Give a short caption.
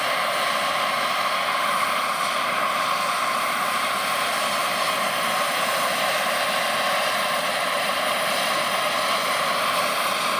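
Scale model MH-53 helicopter's JetCat PHT3 turbine running with its main and tail rotors turning: a steady whine of several held tones as the model flies low and sets down on the grass.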